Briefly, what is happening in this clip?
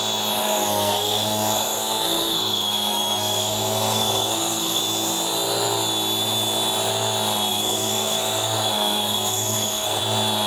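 Electric random-orbit sander running flat out in its turbo mode, its 80-grit mesh abrasive stripping stain and hard wax oil from an oak tabletop back to bare wood; a steady motor whine.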